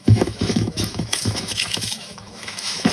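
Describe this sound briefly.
Household pets scuffling and scrambling.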